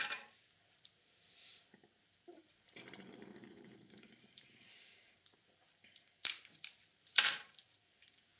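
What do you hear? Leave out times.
Irregular small clicks and taps of a precision screwdriver and a small plastic remote control being worked on and handled, opening its battery compartment, with parts knocking on the desk.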